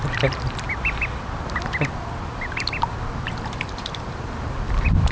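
Ducklings peeping as they swim: short, high chirps, often in twos and threes, over faint background hiss. A low rumble swells near the end.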